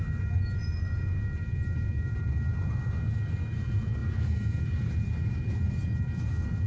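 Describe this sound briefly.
Freight cars rolling past at a grade crossing.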